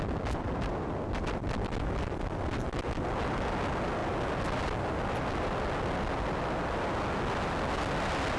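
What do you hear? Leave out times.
Loud wind buffeting on a motorcycle-mounted action camera's microphone at road speed, a dense rushing noise with no engine note standing out.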